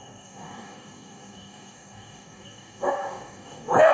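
Crickets chirping steadily in the dark, a faint even pulsing. About three seconds in a short call sounds, and near the end a much louder, sudden call cuts in over them.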